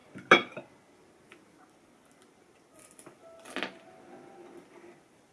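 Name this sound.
bowl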